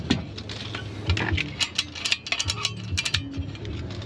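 Quick series of sharp clicks and light metallic clinks, densest from about one to three and a half seconds in, as a galvanised steel ratchet chimney bracket is picked up and handled.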